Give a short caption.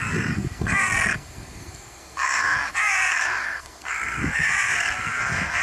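A flock of crows cawing as they circle overhead, disturbed and flushed into the air. Several birds call in quick, overlapping runs of harsh caws, broken by short pauses between bouts.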